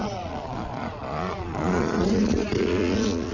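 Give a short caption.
Gas chainsaws revving up and down again and again, their pitch rising and falling with each blip of the throttle.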